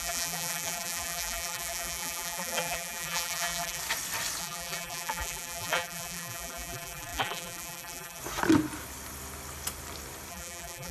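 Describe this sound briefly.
A thin steak frying in butter in an aluminium mess tin: a steady sizzle that slowly softens. It is broken by a few sharp metallic clicks of a fork against the tin.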